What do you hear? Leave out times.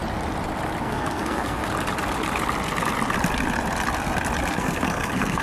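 Street fountain water pouring and splashing into its stone basin, over a steady background of town traffic.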